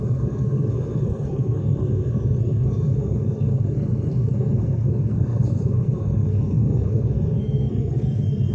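Cabin noise inside an ATR 72 turboprop airliner in flight just after take-off: the steady, loud, low drone of its engines and propellers.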